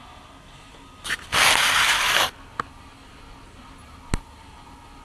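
Handling noise on the camera: a short rustle about two seconds in, then a couple of sharp clicks, the clearest about four seconds in.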